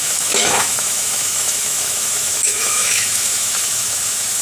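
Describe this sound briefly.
Onion pakoras (pyaji) frying in hot oil in a metal wok.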